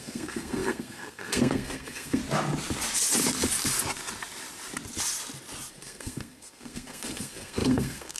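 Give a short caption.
Handling noise around the resin casting and its plywood mould: irregular knocks, sharp clicks and rustling.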